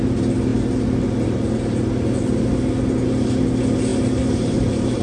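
Steady low electrical hum from a running appliance, unchanging throughout.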